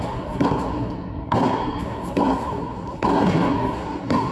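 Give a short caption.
Tennis rally.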